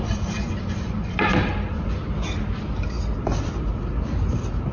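MDF jig parts knocking and rubbing as they are handled and push-fitted together by hand, with one sharp knock about one and a half seconds in and a faint tick later. A steady low hum of room tone lies underneath.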